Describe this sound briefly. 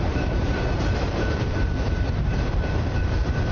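Autorack freight cars rolling past close by: a steady deep rumble of the cars, with the clatter of steel wheels on the rails.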